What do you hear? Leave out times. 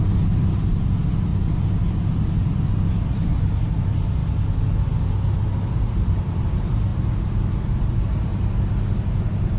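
Steady engine drone and road noise heard from inside a truck's cab while it drives along a highway.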